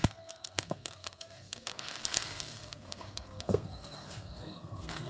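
Irregular sharp crackles and ticks of paddy grains roasting in a hot iron wok, with a short rustling rush just after the start.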